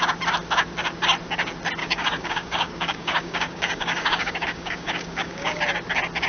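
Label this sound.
woodpecker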